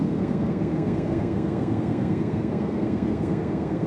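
Boeing 737-800's CFM56-7B jet engines and the airflow over the fuselage, heard inside the cabin during takeoff as a loud, steady, low rumble.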